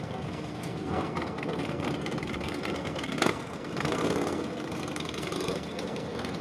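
Motorcycle engine running steadily at idle. There is one sharp knock about three seconds in.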